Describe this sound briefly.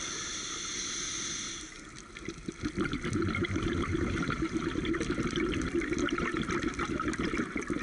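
Scuba regulator breathing underwater, heard through the camera housing.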